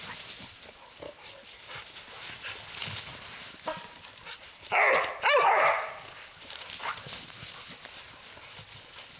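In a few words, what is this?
dog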